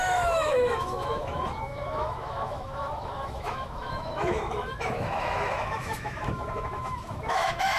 chicken flock
clucking, farm, chicken, rooster, cluck, hen, chickens, cock, chirp, bird